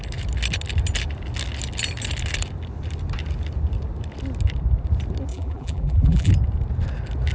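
Keys jingling and clinking with each walking step, busiest for the first couple of seconds and sparser after, over a low steady rumble.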